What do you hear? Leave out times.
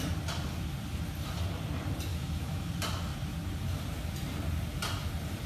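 Commercial kitchen background: a steady low mechanical hum.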